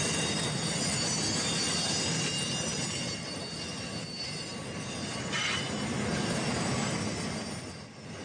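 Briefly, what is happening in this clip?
Freight wagons rolling past on curved track: a steady rumble of steel wheels on rail with thin, high wheel squeal.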